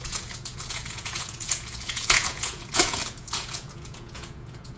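A stack of Panini Prizm basketball cards being flicked and shuffled through by hand: a rapid run of crisp card snaps and rustling that thins out about four seconds in.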